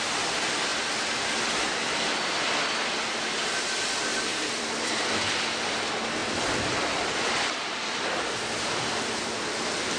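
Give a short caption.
Iron ore wagon tippler at work.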